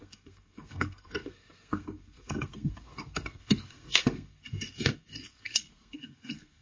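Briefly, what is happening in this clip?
Welded steel bracket parts and an angle grinder being handled on a workbench: repeated metal clinks, knocks and scrapes.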